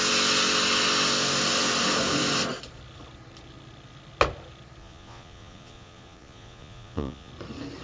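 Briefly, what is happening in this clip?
Pressure washer running, its motor humming under the hiss of the spray.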